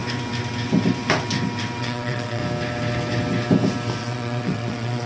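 A steady machine hum runs throughout, with a few short knocks and clicks over it.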